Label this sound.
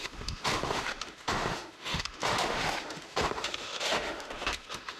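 footsteps in snow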